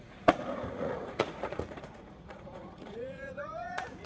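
Skateboard sounds: a sharp board impact about half a second in and two lighter knocks about a second later, over the rumble of rolling wheels. A person's voice calls out near the end.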